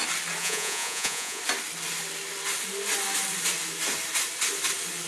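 Grated-potato pancake frying in a skillet with a steady sizzle, while a spatula scrapes and knocks against the pan again and again.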